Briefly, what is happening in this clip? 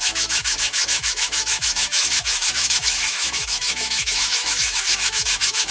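Hand-sanding a steel axe head with P320-grit sandpaper.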